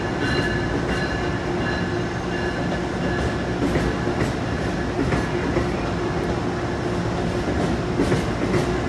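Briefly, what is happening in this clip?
Amtrak ACS-64 electric locomotive starting its train.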